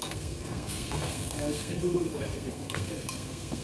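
Pulled lamb sizzling in a frying pan of lamb juice, stirred with a metal spoon that scrapes and clicks against the pan a few times.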